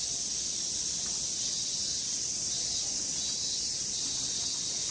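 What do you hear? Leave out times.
Cicadas chorusing: a steady, high-pitched buzz with a pulsing chirp that comes and goes.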